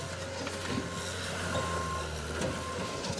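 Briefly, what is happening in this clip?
Caterpillar 236B skid-steer loader's diesel engine running as the machine drives and works across gravel, with scattered knocks and rattles.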